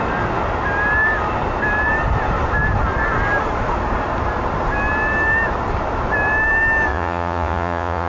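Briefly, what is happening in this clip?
Distant bird calls.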